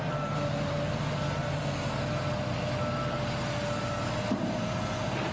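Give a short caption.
Diesel engine of a John Deere rubber-tracked dozer running steadily under load as it pushes sand with its blade.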